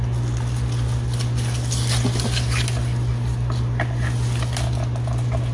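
Dry leaf litter crackling and rustling as a yellow-tail cribo snake shifts and coils its body around its prey: a run of scratchy rustles and light clicks over a steady low hum.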